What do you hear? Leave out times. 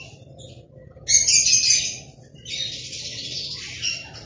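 Lovebirds chattering in short bursts of shrill, high-pitched chirps and screeches.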